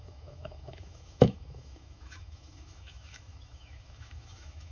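A single sharp knock about one and a half seconds in as a plastic glue bottle is set down on the work table, among faint rustles and light taps of fabric and paper being handled, over a low steady hum.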